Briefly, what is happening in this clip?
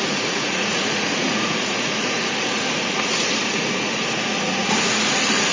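Steady machine hum and air hiss from a six-head panel boring machine.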